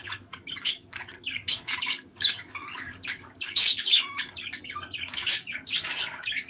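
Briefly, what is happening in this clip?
Budgerigars chattering and warbling in a dense, nearly unbroken run of quick chirps and squawks. These are the mating-season calls of a courting pair.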